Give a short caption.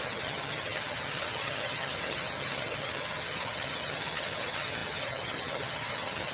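Waterfall's falling water rushing in a steady, loud, unbroken noise.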